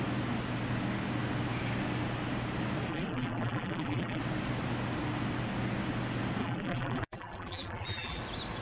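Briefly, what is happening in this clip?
Inca terns calling.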